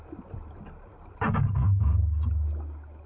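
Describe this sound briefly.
Underwater sound picked up by a camera rig moving through water: a steady low rumble.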